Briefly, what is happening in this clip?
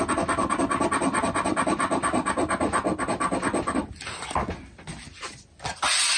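A coin scraping the coating off a paper scratch-off lottery ticket.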